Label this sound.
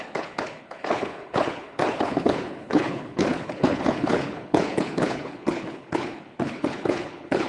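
percussive hits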